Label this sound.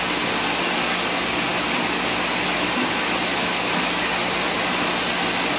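factory machinery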